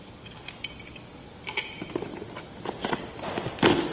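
Small plastic and metal laser accessories being handled and set into the foam pockets of a hard plastic carrying case: a few light clicks and taps, then a louder knock near the end.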